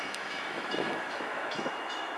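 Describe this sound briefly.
Boeing 737 jet engines at takeoff power as the airliner climbs away after liftoff: a steady rushing roar with rough crackle and a high, steady whine.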